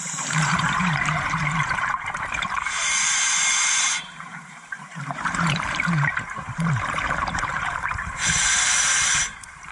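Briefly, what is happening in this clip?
Scuba diver's regulator breathing underwater.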